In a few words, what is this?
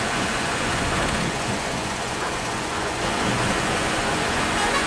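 truck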